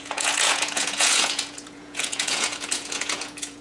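Clear plastic candy wrapper crinkling and crackling as it is pulled open by hand, with a short lull about two seconds in.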